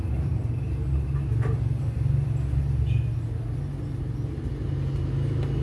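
A steady low rumble, with a few faint knocks and one short high-pitched sound about halfway through.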